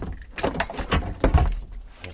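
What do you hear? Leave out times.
Knocks, clunks and scraping of a heavy car battery's plastic case being handled and lowered into its compartment by its handles.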